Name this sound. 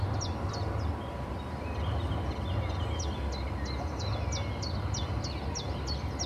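bird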